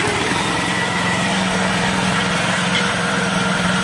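Engine of a homemade tracked tank running steadily as the vehicle drives, a constant drone.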